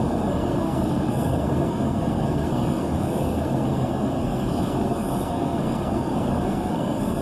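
Steady road and engine noise heard from inside a moving car's cabin.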